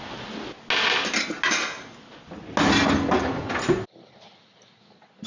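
A kitchen drawer is pulled open and the cutlery in it rattles in several bursts as a teaspoon is taken out, ending abruptly as the drawer shuts. Near the end a metal teaspoon clinks once against a ceramic mug as the tea is stirred.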